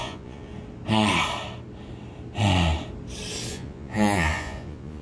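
A man's hard, open-mouthed panting: about five heavy breaths, three of them carrying a short falling groan in the voice, as his mouth burns from superhot chilli extract.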